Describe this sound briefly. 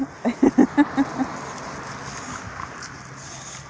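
Leafy branch rustling and twigs cracking as a dog drags and worries a large stick through the grass.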